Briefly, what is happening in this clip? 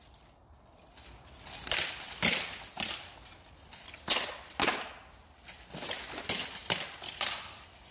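Armoured longsword sparring: irregular sharp clanks and clatters of swords striking steel plate armour and each other, in quick runs and single hits.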